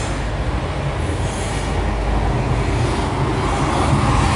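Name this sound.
rumble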